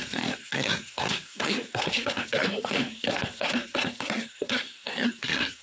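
Stainless slotted spoon scraping crab fat out of a plastic bowl in quick, repeated strokes, about three a second.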